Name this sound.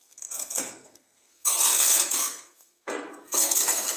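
frost scraping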